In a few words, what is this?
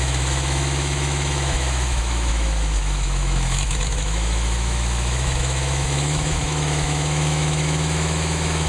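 car engine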